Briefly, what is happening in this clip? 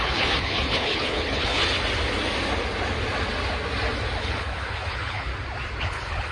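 Jet engines of a landing twin-engine airliner.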